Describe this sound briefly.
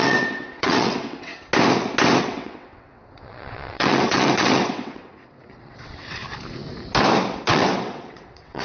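A 9mm Glock 34 pistol firing a stage.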